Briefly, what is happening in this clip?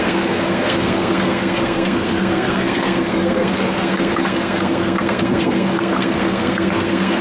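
Boat engine running with a steady hum, over a noisy wash with scattered short clicks and splashes.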